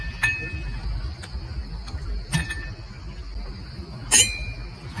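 Tableware clinking: about five short clinks that ring on briefly, the loudest about four seconds in, over a faint steady high-pitched whine.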